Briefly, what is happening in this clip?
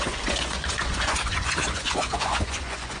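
Great Dane eating raw chicken from a stainless steel bowl: wet chewing and chomping with many short, irregular clicks and smacks.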